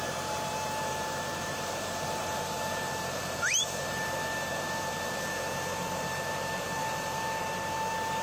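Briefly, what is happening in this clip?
Tractor-mounted air-blast mist sprayer running at work.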